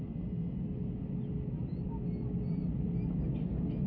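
Jet airliner cabin noise heard from a window seat: a steady rumble of the engines and airflow as the plane rolls on the runway for takeoff, growing a little louder toward the end.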